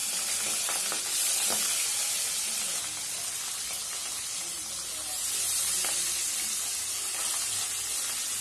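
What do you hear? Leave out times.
Pabda fish frying in hot oil in a kadai: a steady sizzle that swells a few times, with a few light knocks of a spatula on the pan.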